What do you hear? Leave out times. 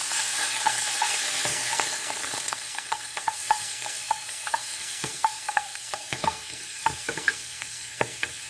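Butter and garlic sizzling in a small steel saucepan while a wooden spoon stirs them, with frequent light knocks of the spoon against the pan.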